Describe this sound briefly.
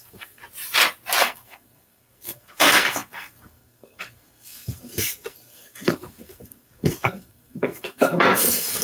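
Loose wooden parts of an unassembled beehive kit knocking and clattering as they are handled and taken out of their cardboard box.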